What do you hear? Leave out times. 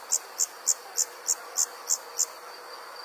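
Insect chirping.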